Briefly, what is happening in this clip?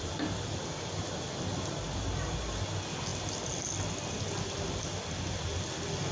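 Slices of flour-coated elephant foot yam shallow-frying in oil on a flat nonstick griddle, with a soft, steady sizzle.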